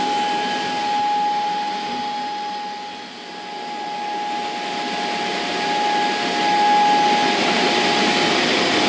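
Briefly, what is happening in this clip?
Ruwac WS2320 portable industrial vacuum running steadily together with a Kongsberg XP CNC table's router spindle cutting sheet material. The two blend into a loud, steady whine with a high tone.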